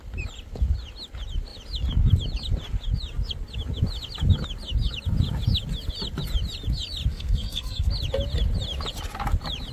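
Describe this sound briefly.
Chickens with chicks peeping.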